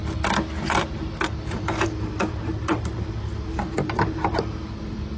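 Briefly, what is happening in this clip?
Knife and fish being handled on a plastic cutting board while a flounder is cleaned.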